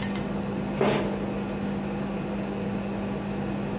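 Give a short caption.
Steel spatulas scraping and clacking on the stainless-steel cold plate of a rolled-ice-cream pan as frozen scraps are chopped loose and pushed into a pile.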